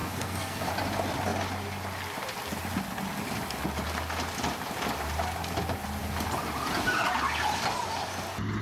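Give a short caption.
Diesel engine of a Shantui DH17C2 bulldozer running steadily under load while stones clatter and knock as they are pushed.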